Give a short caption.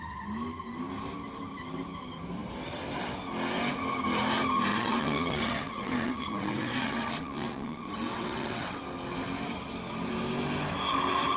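Pickup truck engine revving hard in repeated rising sweeps while its rear tyres squeal in long, wavering spins on wet pavement during donuts.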